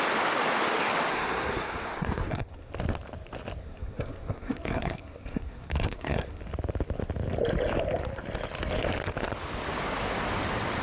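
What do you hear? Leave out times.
Rocky mountain stream rushing steadily over a riffle.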